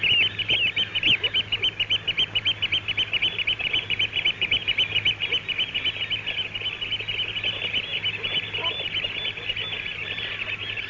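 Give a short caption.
Eurasian oystercatchers piping.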